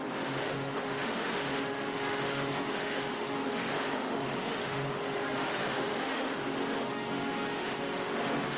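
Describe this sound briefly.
A small motorboat's engine running steadily under way, with a constant rush of water and wind over the microphone.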